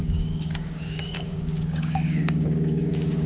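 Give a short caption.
A motorboat engine running with a steady low drone.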